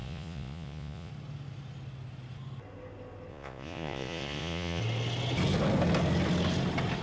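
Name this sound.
amphibious vehicle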